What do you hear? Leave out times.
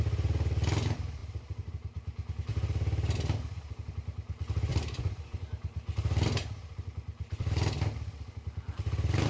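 Suzuki single-cylinder motorcycle engine with reground racing camshafts and readjusted cam timing, idling steadily.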